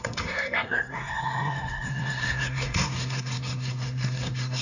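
A rooster crows once, one long call of about two seconds that climbs at the start and dips at the end. Sharp axe blows on wood land just before the crow and again about three seconds in.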